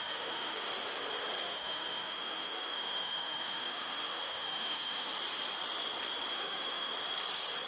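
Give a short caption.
Tropical forest ambience dominated by insects, a dense steady drone with several high-pitched whining tones held throughout.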